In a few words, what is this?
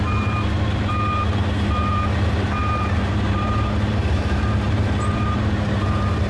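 heavy machinery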